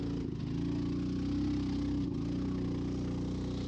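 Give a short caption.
440cc DuroMax single-cylinder gas engine in a converted EZGO golf cart running while the cart is driven.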